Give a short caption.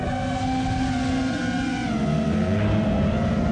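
Racing quadcopter's Cobra 2205 2500 kV brushless motors and propellers whining steadily, the pitch dipping and rising several times with the throttle.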